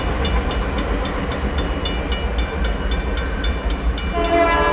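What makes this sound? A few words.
crossing bell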